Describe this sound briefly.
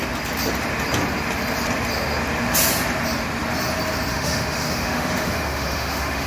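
1988 Mercedes-Benz 2635 truck's diesel engine running at low speed as the truck rolls up and stands.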